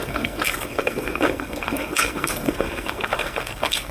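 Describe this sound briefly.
People eating whole roast chicken: biting and chewing, with irregular sharp crunches as they bite into and tear at the meat and skin.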